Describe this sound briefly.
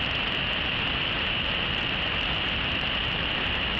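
Mountain waterfall cascading down a rocky chute: a loud, steady rush of white water.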